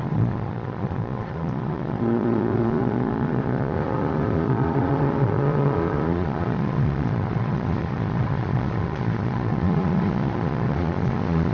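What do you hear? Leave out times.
Engine and road noise inside the cabin of a BMW M235i (turbocharged straight-six, automatic) at highway speed.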